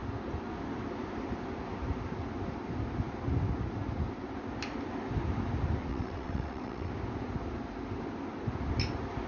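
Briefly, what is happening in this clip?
A steady whir of room noise, like a running electric fan.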